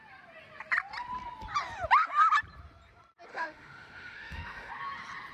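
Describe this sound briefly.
Water running down a tube waterslide's flume.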